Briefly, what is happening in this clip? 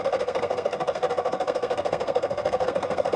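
Brother SE600 computerized embroidery machine stitching steadily, its needle running at a fast, even pace as the embroidery unit moves the hoop.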